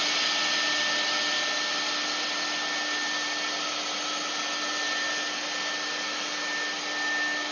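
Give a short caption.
Conventional electric disinfectant fogger running steadily, its motor blowing fog into a duct.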